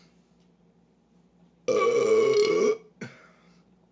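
A loud burp lasting about a second, starting about two seconds in, from a man who has just chugged a bottle of stout.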